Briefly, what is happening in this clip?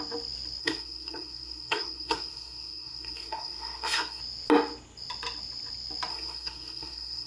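A flathead screwdriver prying at the large steel snap ring inside a transmission's bell housing, giving scattered metal clicks and taps.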